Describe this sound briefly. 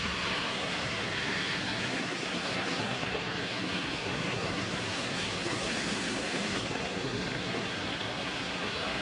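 Freight train cars rolling past: steady rumble and clatter of steel wheels on rail, with a faint wavering high-pitched wheel squeal over it for much of the time.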